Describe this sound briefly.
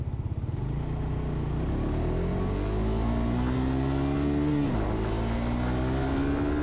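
Suzuki GSX-R125's single-cylinder four-stroke engine heard from onboard the moving motorcycle.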